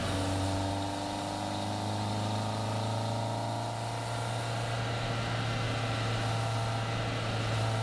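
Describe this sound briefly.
Caterham Seven's engine running steadily while driving, with road and wind noise.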